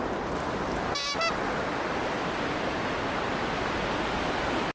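Steady rushing of a flowing river, with a short high-pitched pulsing sound about a second in. The rush cuts off abruptly near the end.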